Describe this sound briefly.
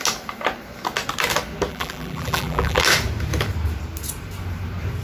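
Plastic packaging tray and a USB data cable being handled: a run of light clicks and crinkles as the cable is lifted out of its tray.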